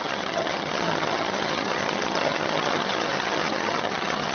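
A steady, even hiss of noise with fine crackle in the treble, with no clear voices over it.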